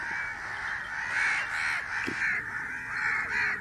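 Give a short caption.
A flock of crows cawing, many calls overlapping into a continuous chorus.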